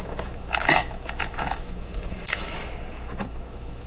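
Light handling noises with a few sharp clicks, the loudest at the very start: a metal hobby tool set down on a cutting mat, then the cap pulled off a felt-tip marker.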